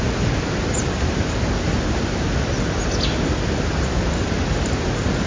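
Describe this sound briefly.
Outdoor ambience in snowy woods.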